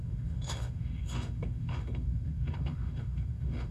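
Chewing a bite of fried vegetable spring roll: an irregular run of soft crunches and mouth clicks.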